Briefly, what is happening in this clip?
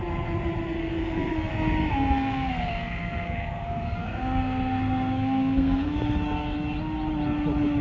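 Radio-controlled scale model speedboat running at speed across the water.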